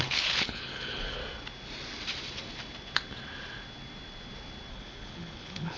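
A short rustle of noise at the start, then quiet handling of small hobby tools and a piece of plywood on a wooden workbench, with one sharp click about three seconds in.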